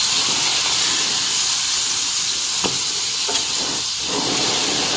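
Portobello mushroom sizzling and bubbling in margarine in a hot frying pan as it is pressed flat with a spatula to squeeze its moisture out. A steady hiss, with a couple of faint clicks about three seconds in.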